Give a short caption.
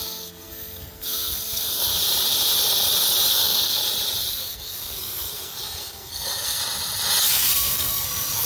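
Steam hissing from the cylinder drain cocks of a 1:4-scale RhB G 4/5 live-steam model locomotive, in several loud bursts.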